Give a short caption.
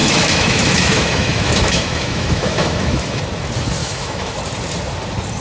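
Passenger train coaches rolling away, their wheels clicking over the rail joints over a rumble.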